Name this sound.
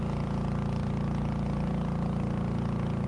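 boat engine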